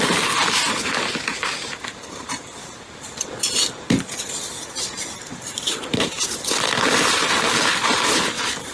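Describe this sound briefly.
Glitter-coated gym chalk blocks being broken and crushed by hand: dry crunching and crumbling, with sharp cracks as chunks snap apart.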